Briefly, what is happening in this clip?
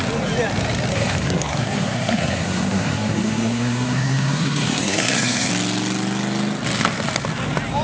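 A car engine revving up as the car accelerates past.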